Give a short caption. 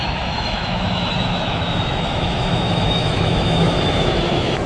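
Jet engines of an Airbus A330 airliner on final approach with its landing gear down, growing steadily louder as it comes in low and close, with a high whine that falls slightly in pitch.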